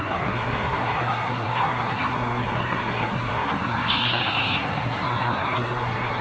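Steady background rumble and hiss with a constant low hum. About three and a half seconds in, a short high-pitched tone lasts under a second.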